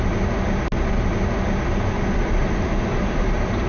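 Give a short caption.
Steady low rumble of a car driving slowly, heard from inside the cabin: engine running and tyres rolling on a packed-snow road.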